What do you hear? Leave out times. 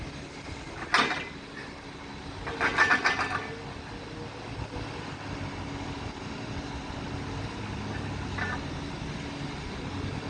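Compact wheel loader's diesel engine running steadily, its note shifting as it works. Several metal clanks and rattling scrapes from the loader's bucket gear against the ground stand out.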